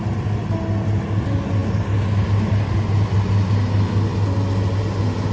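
Combine harvester running steadily while harvesting soybeans, a deep even machine hum.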